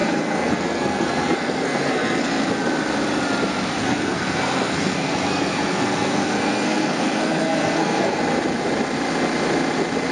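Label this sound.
motorcycle engine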